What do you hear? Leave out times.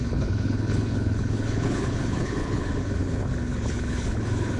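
Honda Transalp 600's V-twin engine running steadily as the motorcycle rides a rough dirt track, heard from on board, with rumble and rattle from the uneven ground.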